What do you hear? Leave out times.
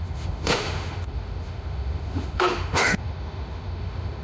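Plastic bottles being struck with a golf club and a dustpan and clattering onto brick paving: a string of sharp, irregular knocks and clacks.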